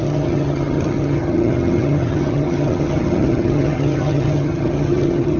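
Outboard motor of a small motorboat running steadily at cruising speed, with water and wind rush from the moving boat; the sound briefly cuts out near the end.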